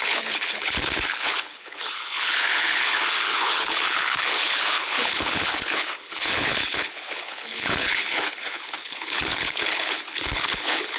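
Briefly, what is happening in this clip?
Hands squeezing and kneading airy, bubbly slime in a plastic tub.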